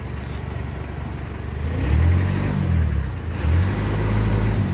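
Off-road jeep's engine pulling at low speed on a rough dirt track, revving up about two seconds in and again from about three and a half to five seconds.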